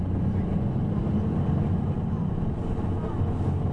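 Nissan Diesel PKG-RA274KAN city bus's diesel engine running steadily with an even, low drone.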